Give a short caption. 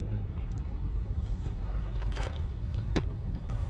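A steady low rumble with a few sharp clicks as the clear plastic lid of an aerated live-bait bucket is lifted and handled.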